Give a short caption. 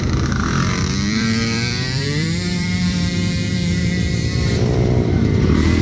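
Small ATV engines running.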